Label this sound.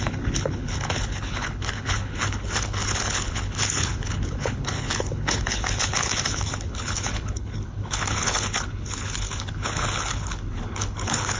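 plastic bag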